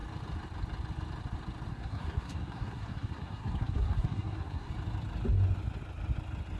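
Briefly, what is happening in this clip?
A heavy vehicle's engine idling with a low, steady rumble.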